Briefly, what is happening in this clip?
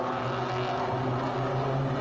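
Mini stock race cars racing on an oval, several engines running at once. The pitch rises and falls as the drivers get on and off the throttle.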